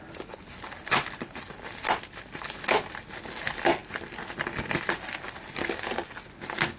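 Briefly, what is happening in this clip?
Packaging being unwrapped by hand: wrapping crinkling and rustling.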